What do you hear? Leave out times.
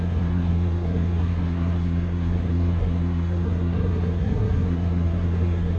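Cessna 150's four-cylinder Continental O-200 engine and propeller in cruise, heard from inside the cockpit as a loud, steady low drone with a few constant tones over it.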